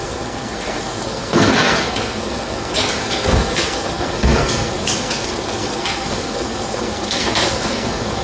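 Kitchen clatter: a string of separate knocks and bangs, like cupboard doors and dishes being handled while tidying up, the loudest about one and a half seconds in.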